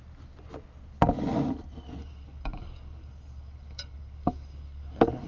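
Camp cookware being handled: a loud knock a little over a second in with a short rattle after it, then a few sharper knocks, the last near the end.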